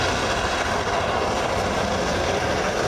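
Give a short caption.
JNR Class D51 steam locomotive hauling a passenger train under heavy power, its exhaust and running gear making a loud, steady rushing noise as it approaches and passes.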